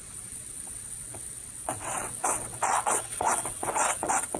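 Pen writing on paper, a quick run of short scratchy strokes starting about one and a half seconds in, after a near-silent start.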